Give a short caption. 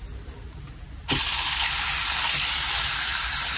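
Handheld fidget spinner whirring faintly on its bearing, a steady thin hiss.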